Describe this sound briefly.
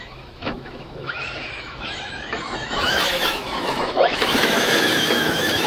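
Electric short-course RC truck's Castle 1515 brushless motor whining high-pitched as it drives on a dirt track.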